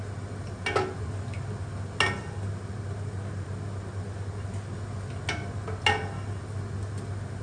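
Wooden spoon stirring in a stainless-steel stockpot, with a few sharp clinks and knocks of kitchenware, two early and two close together near the end, over a steady low hum.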